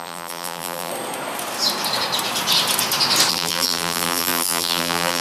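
Freshly laced spoked motorcycle wheel spinning on a truing stand, with a steady rushing noise and scattered light ticks as it rubs at the side: a sign that the wheel is not yet trued.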